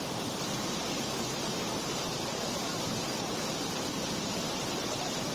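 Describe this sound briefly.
Loose river rock pouring steadily down an unloading chute from a barge hold onto a conveyor belt, a continuous, even rushing noise.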